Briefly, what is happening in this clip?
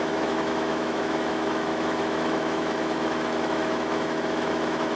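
Single-engine light aircraft's piston engine and propeller in steady cruise, heard inside the cockpit: a constant drone with several steady tones that does not change.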